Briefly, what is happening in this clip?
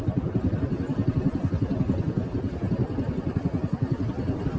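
Small vehicle engine running steadily while driving along a rough dirt road, with a rapid, even pulsing beat.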